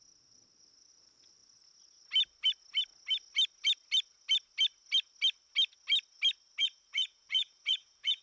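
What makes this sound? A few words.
avocet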